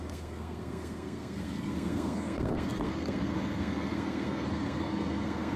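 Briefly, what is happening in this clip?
1999 NovaBus RTS transit bus heard from on board: its Cummins ISC diesel runs with a low steady hum.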